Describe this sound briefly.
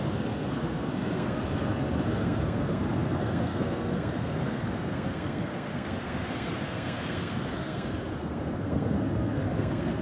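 Heavy storm surf breaking on rocks in strong wind: a continuous rush of crashing waves.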